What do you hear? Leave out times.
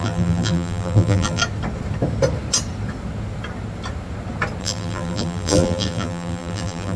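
Irregular metal clicks and knocks as a towing-airbag mounting bracket is pushed and wiggled by hand against the truck's leaf spring, being forced into alignment. A steady low hum runs underneath.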